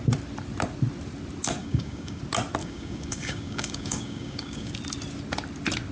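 Soft white glue slime, softened with lemon juice, being poked and kneaded by hand, giving irregular sticky clicks and pops about once or twice a second.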